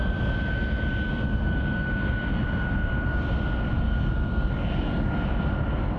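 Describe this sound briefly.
Jet engine running on the ground: a steady rumble with a high whine that slowly falls in pitch.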